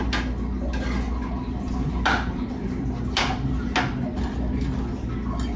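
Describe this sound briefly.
Light clicks and taps of cookware, about seven at uneven intervals.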